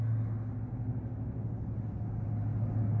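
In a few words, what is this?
engine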